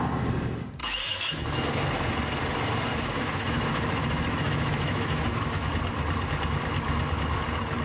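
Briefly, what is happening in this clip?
Italika WS150 scooter's 150 cc single-cylinder four-stroke engine running at a steady idle just after being started.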